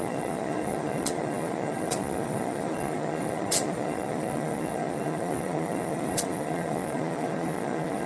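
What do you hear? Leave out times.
Steady noise of a freight train on the line, with four short, sharp high squeaks spread through it.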